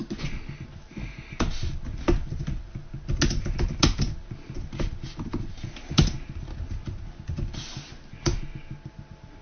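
Irregular typing and clicking on a computer keyboard.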